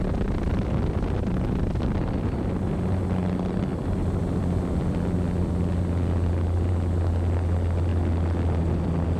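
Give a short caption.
Small multirotor drone's propellers and motors humming steadily in flight, a constant low drone over an even hiss.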